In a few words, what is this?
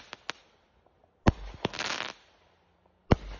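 fireworks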